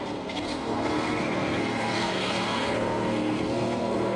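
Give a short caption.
Holden Commodore V8 held at high revs in a burnout, its rear tyres spinning and squealing.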